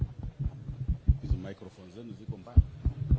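Handling noise of a microphone being adjusted on its stand: irregular soft low thumps, with faint voices in the background.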